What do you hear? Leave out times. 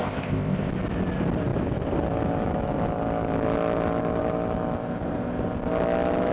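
Loud motorcycle exhaust from a Yamaha MT-07's parallel-twin engine, heard over wind noise.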